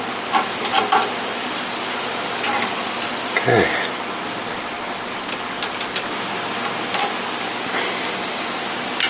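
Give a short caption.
Irregular light clicks and ticks of a screwdriver, terminal screws and wire on a water pump pressure switch as a wire is fastened, over a faint steady hum.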